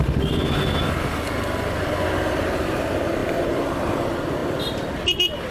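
Wind and road noise from a moving motorcycle, with two short horn beeps in quick succession about five seconds in.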